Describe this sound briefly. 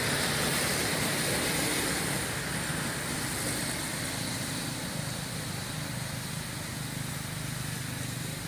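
Road traffic: a steady low engine hum from passing vehicles that swells louder a couple of times as they go by.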